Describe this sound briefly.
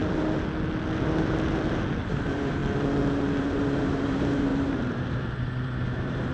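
Slow Stick RC plane's electric motor and propeller running in flight, heard from a camera on the airframe, with wind rushing over the microphone. The drone's pitch steps down and up several times as the throttle is changed.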